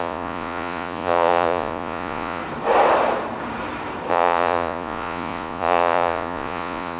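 A person blowing up a large balloon by mouth, taking a quick, noisy gasping breath about every second and a half between blows into the balloon.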